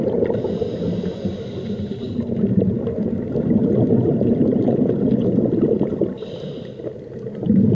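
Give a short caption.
Scuba diver breathing through a regulator, heard underwater.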